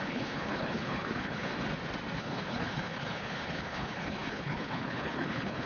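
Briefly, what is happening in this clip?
Freight train tank cars rolling past, steel wheels clicking over the rail joints in a steady clickety-clack.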